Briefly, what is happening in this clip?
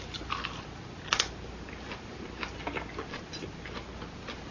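Close-up eating sounds: chewing a leaf-wrapped ssam of smoked duck, with scattered light clicks and taps of chopsticks and tableware.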